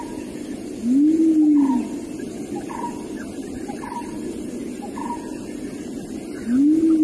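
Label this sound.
elephant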